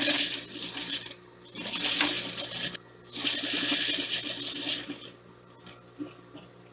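Sewing machine stitching in three short runs of about a second each, with the fabric sliding under the presser foot.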